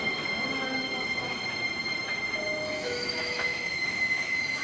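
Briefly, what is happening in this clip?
E233-series electric commuter train pulling out of the station.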